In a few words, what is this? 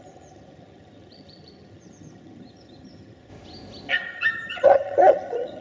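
animal call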